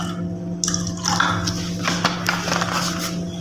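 Vinegar poured from a plastic bottle into a glass bowl of yogurt: a faint trickle, followed by a few small clicks and ticks as the pour ends.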